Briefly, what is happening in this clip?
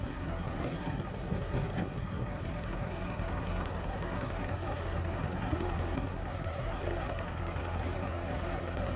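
Massey Ferguson 180 tractor's four-cylinder diesel engine running steadily and loud.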